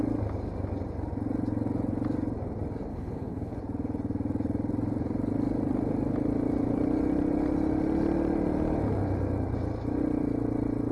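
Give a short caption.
Yamaha TTR230 dirt bike's single-cylinder four-stroke engine under way, the throttle opened and rolled off again and again so the engine note falls away and comes back several times.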